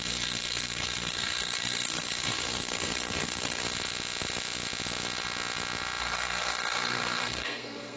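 AC TIG welding arc on aluminum from a PrimeWeld 325X, buzzing steadily at a fixed pitch, then cutting off abruptly about seven and a half seconds in when the arc is broken. The arc is wandering and spitting off to one side because of a ball on the end of a poorly shaped tungsten.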